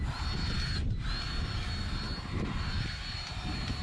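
Compressed-air tool running with a loud steady hiss and a thin high whine, over a low rumble. It cuts out for a moment about a second in, then starts again.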